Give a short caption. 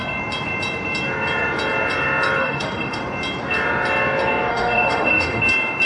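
Locomotive air horn of an approaching train sounding a long series of blasts.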